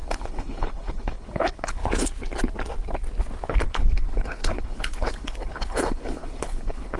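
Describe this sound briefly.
Close-miked biting and chewing of a flaky baked pastry: many short crisp crunches throughout.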